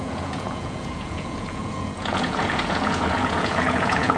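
Curry sauce bubbling at a simmer in a pan, a steady bubbling and popping that becomes louder and busier about two seconds in.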